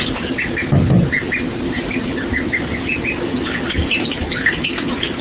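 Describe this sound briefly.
Pekin ducklings peeping softly, many short scattered peeps.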